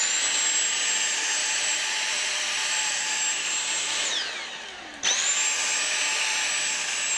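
Dyson V7 Motorhead cordless stick vacuum motor starting up with a high whine and running on carpet. About four seconds in it winds down with a falling whine, then starts up again a second later and runs on.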